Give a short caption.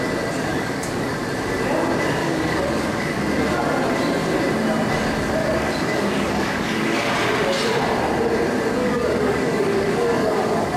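Steady gym room noise: a continuous dense rumble with indistinct voices mixed in.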